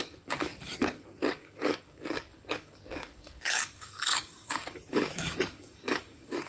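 A man biting and chewing dry corn tortilla chips with his mouth close to the microphone, crunching steadily about twice a second.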